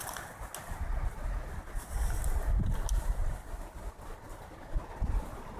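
Low rumble with a few faint, scattered clicks, the handling noise of a paper receipt and the recording device held in hand.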